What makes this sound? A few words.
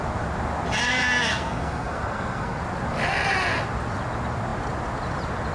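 sheep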